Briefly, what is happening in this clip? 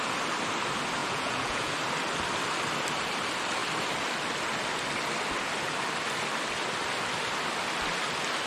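Shallow river rushing steadily over small rapids, a continuous even rush of water.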